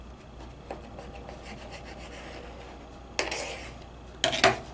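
Kitchen knife sawing through a sheet of thawed pizza dough on a plate, with two louder rasping scrapes of the blade near the end.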